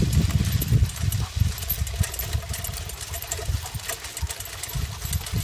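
Low, uneven rumble with light scattered ticks from a dog-drawn suspension sulky rolling along a dirt road.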